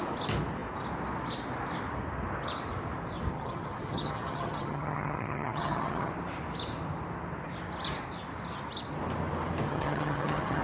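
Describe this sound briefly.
Outdoor ambience.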